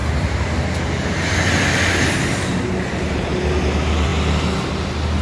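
Road traffic on a busy town main street: a steady rumble of passing cars, with a louder rush about one and a half seconds in.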